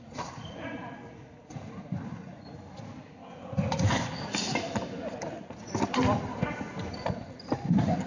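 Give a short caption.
Badminton rally on a sports-hall court: sharp racket strikes on the shuttlecock, thudding footfalls and short squeaks of court shoes, echoing in the hall.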